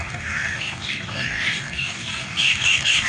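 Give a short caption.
Birds calling over and over in runs of short calls, over a steady trickle of water running along a shallow grassy channel.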